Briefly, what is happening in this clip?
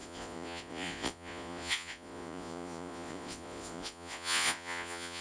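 Aluminium slats and legs of a folding camping table clinking and rattling as the table is collapsed and its roll-up slat top handled, with many sharp metallic clicks and knocks throughout.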